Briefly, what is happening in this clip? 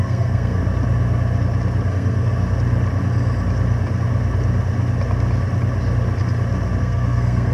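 A steady low hum with fainter steady tones above it, unchanging throughout, with no distinct knocks or clicks.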